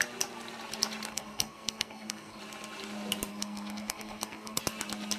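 A metal utensil stirring eggs, milk and cooked mung beans in a bowl, clicking and scraping against the bowl's side several times a second in an uneven rhythm. A steady low hum runs underneath.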